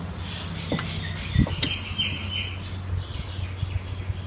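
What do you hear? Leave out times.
A hand tool scrapes and clicks against a timber window's glazing rebate as old or new putty is worked along the pane. There are about eight sharp, uneven strikes in the first two-thirds. Birds chirp faintly.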